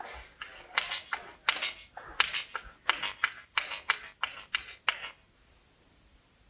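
Table tennis rally: the ball clicking quickly against rackets and table in a rapid, uneven run of sharp ticks for about four and a half seconds, then it stops as the point ends.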